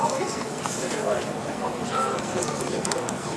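Indistinct voices talking in the background, with a few light clicks near the end.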